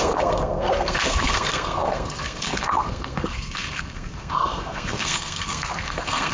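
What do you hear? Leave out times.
A hiker's irregular footsteps sloshing through shallow water and wet ground, with sharp cracks of brush underfoot.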